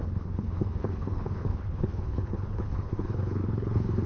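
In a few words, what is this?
motorcycle exhaust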